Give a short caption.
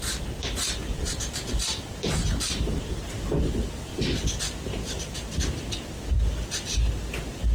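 Pastel pencil scratching over PastelMat pastel paper in quick short strokes, in faint bursts of several strokes at a time, with a few soft low thumps.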